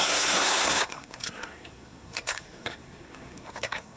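A loud burst of steady rushing noise lasting about a second that cuts off abruptly, then scattered light clicks and taps of tools and small chainsaw parts being handled during disassembly.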